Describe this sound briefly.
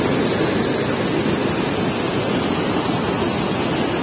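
Muddy river water pouring through the open sluice gates of a barrage and churning in the basin below: a loud, steady rush of water.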